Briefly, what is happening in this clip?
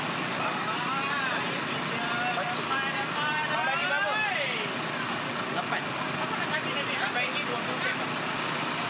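Steady din of a busy street-food stall.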